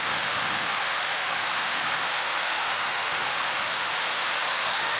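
Steady, even rush of air inside the cockpit of an Embraer regional jet in its climb, with a faint steady hum underneath.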